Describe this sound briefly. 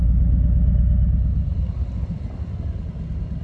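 Harley-Davidson Road King Special's V-twin engine running under way, a steady low rumble whose note rises and falls with the throttle.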